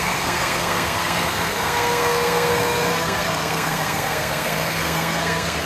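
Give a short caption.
Hand-held electric grinder running steadily against a wooden carving, a steady whine over a rushing hiss.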